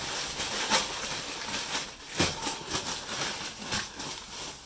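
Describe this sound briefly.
Brown paper grocery bag crinkling and rustling as it is unwrapped by hand.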